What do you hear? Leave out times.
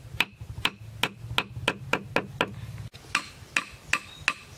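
Bamboo poles being knocked into place with a hand-held piece of wood.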